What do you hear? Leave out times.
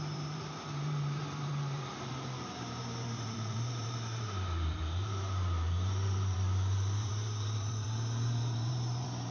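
An orange box truck's diesel engine pulling hard up a steep incline.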